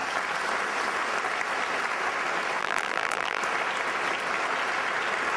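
Audience applauding steadily, the clapping dying down near the end.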